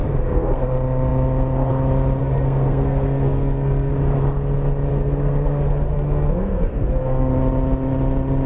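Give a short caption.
1984 Suzuki GSX-R 400's inline-four engine running steadily under way, heard from the rider's position.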